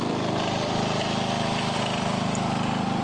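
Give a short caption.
Riding lawn mower's engine running steadily, growing louder and fainter as the mower drives nearer and farther.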